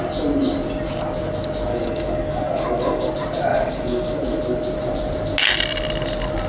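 Rapid, even, high-pitched chirping, about six chirps a second, over a faint steady hum. A single sharp click comes about five and a half seconds in.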